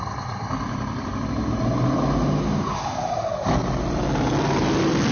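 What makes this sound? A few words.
truck engine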